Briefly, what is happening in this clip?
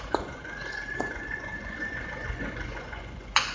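Hard jai alai pelota cracking against the fronton walls and floor during a rally.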